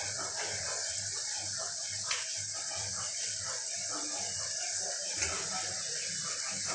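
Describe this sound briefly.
Puri deep-frying in hot oil in a kadhai.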